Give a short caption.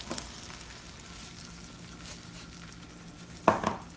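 Lightly breaded sheepshead fillets sizzling and crackling steadily as they pan-fry in olive oil in a nonstick pan.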